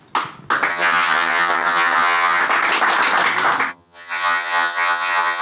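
Audience applauding, many hands clapping together. The clapping breaks off for a moment about four seconds in, then starts again.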